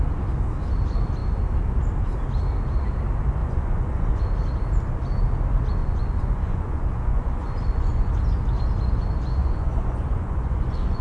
deep city traffic hum heard from the terrace of Tivoli castle, around noon.
(Sony PCM D50, DPA4060))
Ljubljana, Slovenia, November 2012